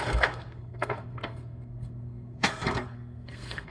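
French fries tipped out of an aluminium foil tray onto a metal sheet pan: a brief clatter with foil crinkling, then scattered light taps and one sharper knock a little before three seconds as they are spread out by hand.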